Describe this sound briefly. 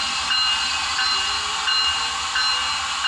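TCS WOWSound ACS-64 sound decoder playing electric-locomotive sounds through the model's speaker. First comes a loud rushing run-up with short tooting tones.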